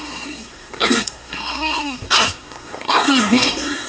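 Pug puppy barking and yipping in short high calls, the sharpest bark about two seconds in.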